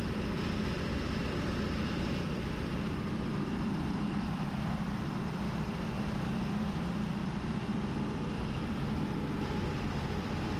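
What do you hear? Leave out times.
John Deere 3350 tractor's diesel engine running steadily under load while it pulls a Zmaj 222 corn picker through the corn.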